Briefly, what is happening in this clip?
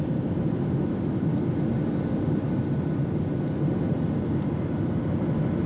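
Steady cabin noise of a jet airliner in flight, heard from a window seat over the wing: an even, low rushing noise from the turbofan engines and the airflow.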